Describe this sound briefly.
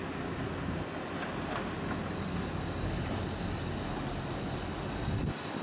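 Heavy diesel site machinery (dump truck and excavator) running with a low rumble.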